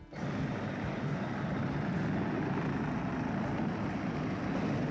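A 12-volt Power Wheels Ford F-150 ride-on toy truck driving: its electric drive motors and plastic gearboxes run with the hard plastic wheels rolling on a concrete floor, a loud, steady rushing drone that starts about a third of a second in. It runs with plenty of power on a freshly replaced battery.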